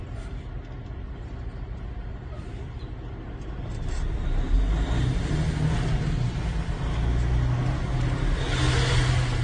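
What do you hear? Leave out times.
Semi truck's diesel engine droning, heard from inside the cab while driving.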